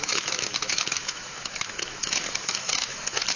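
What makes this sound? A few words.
firework fountain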